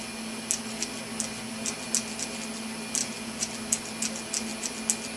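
Repeated small clicks at an uneven pace, about two to three a second, from the lightsaber hilt's push-button switch being pressed over and over to step the blade through its colours. A steady low hum runs underneath.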